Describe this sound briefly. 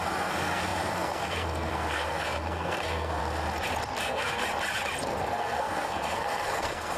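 Competition robot's electric drive motors and gearboxes running hard as it drives across the field, with frequent knocks and rattles from its frame, picked up by a camera mounted on the robot.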